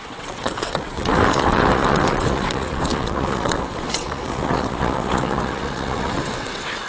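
Wind buffeting a handheld camcorder's microphone: a low, uneven rumble that swells about one and a half seconds in, then settles.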